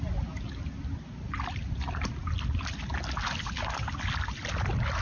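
Shallow muddy water trickling and sloshing as someone wades through it on bare legs.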